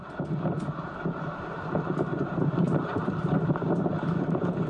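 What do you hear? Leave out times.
Steady rushing wind noise on a camcorder microphone during a horseback ride, heard as played back through a TV speaker, with scattered faint clicks.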